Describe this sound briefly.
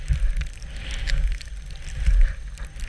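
Skis running through deep powder snow, a steady hiss of snow spray with wind buffeting the action-camera microphone in uneven low gusts.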